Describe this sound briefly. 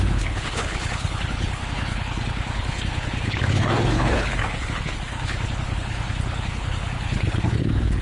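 Honda NC750X parallel-twin motorcycle engine running and being revved in surges, over the trickle of a shallow stream.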